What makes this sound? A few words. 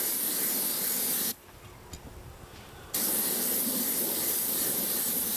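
paint sprayer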